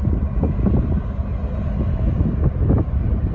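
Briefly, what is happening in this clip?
Steady deep rumble of the large ferry Ulysses's engines as it pulls away from its berth, with scattered sharp clicks and knocks over it.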